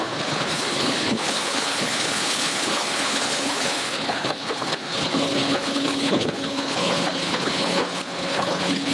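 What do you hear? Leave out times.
Steady machinery noise from a vegetable-processing conveyor line.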